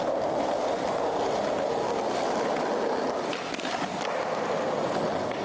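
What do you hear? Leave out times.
Skateboard wheels rolling over rough concrete in a steady rumble, broken by a few sharp clacks of the board.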